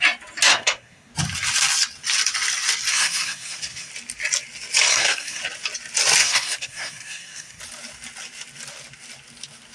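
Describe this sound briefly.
Hands rustling and handling fire-lighting materials on a metal tray.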